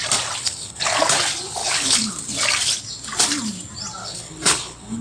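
Hands splashing in shallow pond water: about five sharp splashes a little over a second apart.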